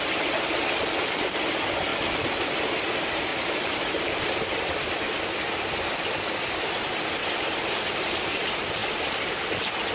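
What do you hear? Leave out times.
Heavy rain pouring down onto pavement and a street, a steady dense hiss of falling water.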